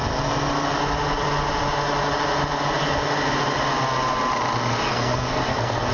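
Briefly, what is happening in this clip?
Yamaha KT100 two-stroke kart engine heard onboard at racing speed, its pitch rising and falling again and again as the kart lifts off into corners and accelerates out. Other karts' engines run close by.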